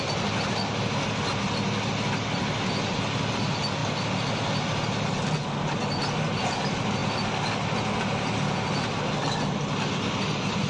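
Steady engine and road noise heard inside a moving truck's cab, cruising at about 60 km/h.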